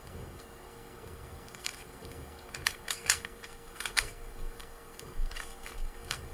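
Plastic Rubik's cube turned fast in a speed solve: quick, irregular clicking as the layers are spun, bunched most thickly in the middle, with a few dull low knocks in the second half, the loudest about five seconds in.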